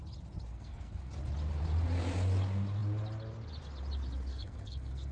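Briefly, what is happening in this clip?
Motor vehicles driving past one after another, engine notes rising in pitch as they accelerate.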